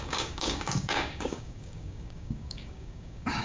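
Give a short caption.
Fingers twisting a drill field coil's stripped copper magnet wire around its small metal crimp terminal, close to the microphone: short bursts of scraping and clicking handling noise, in three clusters.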